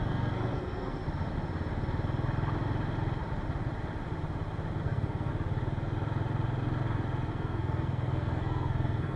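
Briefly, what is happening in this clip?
Motor scooter engine running while riding along a street, a steady low hum that shifts a little with the throttle, with road and wind noise.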